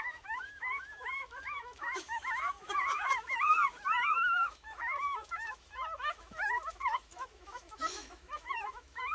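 A litter of two-week-old Rottweiler puppies squeaking and whimpering as they jostle to nurse. Many short high cries overlap, busiest in the first half and thinning out toward the end.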